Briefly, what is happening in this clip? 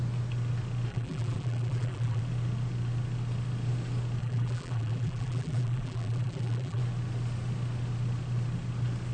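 Steady low hum throughout.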